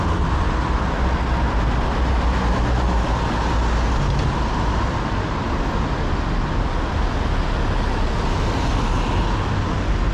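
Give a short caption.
Steady city street noise.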